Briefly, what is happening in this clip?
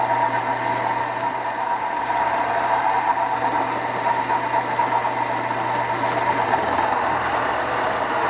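Drill press running steadily while a 16 mm bit bores shallow 8 mm-deep holes into a scrap wood block.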